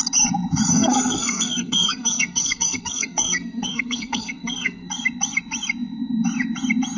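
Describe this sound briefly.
Black-capped chickadee nestlings begging to be fed: a rapid, continuous run of high-pitched chirps, over a low steady hum.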